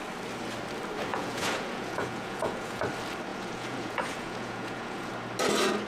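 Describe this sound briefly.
Kitchen knife slicing boiled meat on a wooden cutting board: sharp knocks at uneven intervals as the blade meets the board, over a steady low hum.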